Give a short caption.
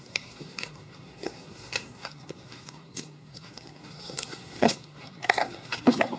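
Two people biting into and chewing toasted sandwiches, with irregular crisp crunches and clicks throughout, over a faint steady low hum.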